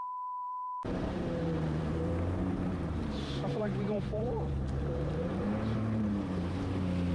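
A steady test-pattern beep for about a second, cut off abruptly. Then a jet ski's engine runs under way, its pitch rising and falling with the throttle, over the rush of water spray and wind.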